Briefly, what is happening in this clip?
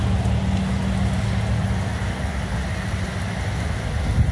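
Torrential rain falling steadily.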